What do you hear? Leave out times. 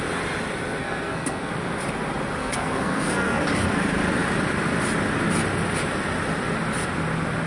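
Steady road traffic noise with vehicle engines passing, and a few sharp knocks of a large knife chopping into green coconuts.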